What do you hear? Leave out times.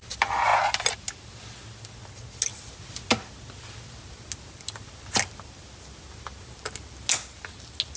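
Thick, glossy clay slime being stretched, folded and pressed by hand.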